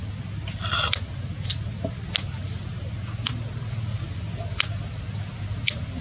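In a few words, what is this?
clicks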